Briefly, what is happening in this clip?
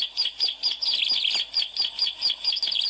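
Ciblek alang-alang, a small prinia, singing a rapid, unbroken run of high chirps and trills.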